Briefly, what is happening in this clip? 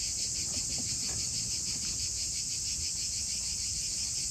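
A dense chorus of insects chirping in a rapid, even pulse.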